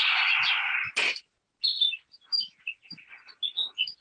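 Birds chirping in short, scattered calls, as ambience in a film soundtrack played over a video call. A hiss fades away over the first second, and a single sharp click comes just after a second in.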